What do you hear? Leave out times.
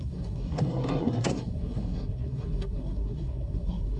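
Steady low drone of a B-52 bomber's engines heard from inside the cockpit.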